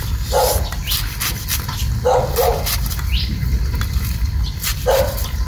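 A dog barking: about four short barks, one in the first second, two close together a little past two seconds in, and one near the end.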